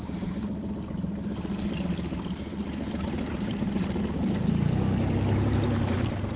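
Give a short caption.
Outboard motor of an inflatable PVC boat running, with water rushing past the hull.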